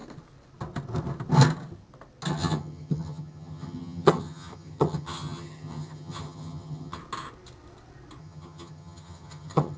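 Irregular knocks, clatters and rustling as a terrarium is opened and a hand moves through its plastic plants and bark substrate, busiest in the first half, with a few sharp clicks later.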